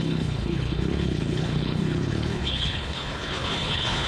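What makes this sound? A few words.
vehicle engine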